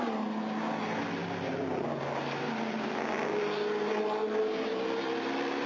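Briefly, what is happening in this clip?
Classic racing cars' engines accelerating past one after another on a street circuit.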